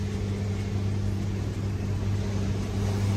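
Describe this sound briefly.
Truck's diesel engine running steadily under way, heard from inside the cab as a low, even drone with road noise.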